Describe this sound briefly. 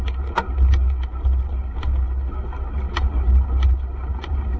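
Mountain bike ridden fast on a gravel track: a steady low rumble of knobby tyres and wind on the microphone, with scattered clicks and rattles from the bike over the stones.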